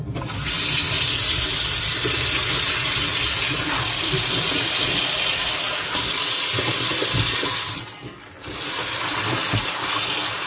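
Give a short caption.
Kitchen mixer tap running into a stainless steel sink, the stream splashing onto lettuce in a metal bowl as it is rinsed after a vinegar soak. A few light knocks come first.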